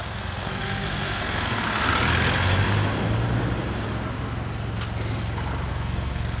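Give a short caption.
Motor vehicle running.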